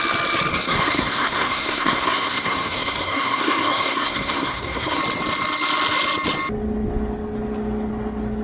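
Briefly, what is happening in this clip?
Pneumatic air tool running at full speed with a steady high whine.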